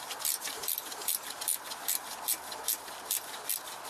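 Ratchet wrench backing out a long bolt: an even rhythm of short bursts of pawl clicks, about two or three a second, one for each return swing of the handle.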